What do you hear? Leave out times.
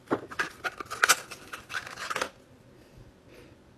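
Packaging being unwrapped.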